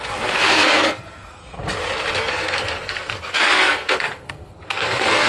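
Dry dog kibble scooped from the bag with a cut-down plastic jug and poured into a plastic bucket, rattling in several bursts, the loudest about a second in, near 3.7 s and toward the end.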